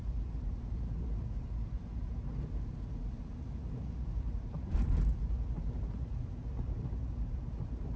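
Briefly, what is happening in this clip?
Toyota Land Cruiser 80 Series (FZJ80) on the move: the steady rumble of its 4.5-litre inline-six and the road.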